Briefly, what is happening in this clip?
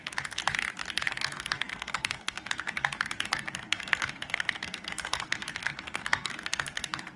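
Fast, continuous typing on a KBDFans Tiger80 mechanical keyboard with lubed Ashkeebs Auralite switches, a polycarbonate plate, no case foam, a tempest tape mod and PBT keycaps. It gives a dense stream of fairly high-pitched key clacks, broken by a few brief pauses.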